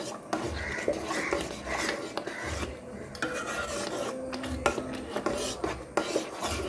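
A spatula stirring and scraping thick cornflour halwa around a nonstick pan: repeated rasping strokes against the pan's bottom and sides.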